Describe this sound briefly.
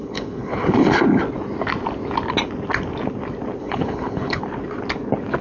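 A man chewing and eating crab meat close to the microphone.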